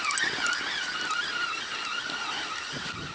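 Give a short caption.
Spinning reel being cranked on a bent feeder rod, its gears giving a wavering whine.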